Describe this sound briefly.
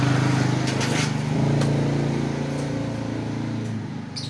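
A motor engine running at low revs in the background.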